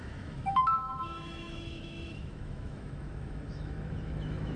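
Low roadside traffic rumble. About a second in, a short sharp rising chirp, the loudest sound, is followed by a vehicle horn sounding one steady note for about a second. Faint high chirps come near the end.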